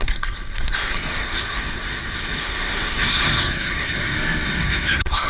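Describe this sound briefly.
Wind and road noise rushing over the microphone of a camera on a moving road bike.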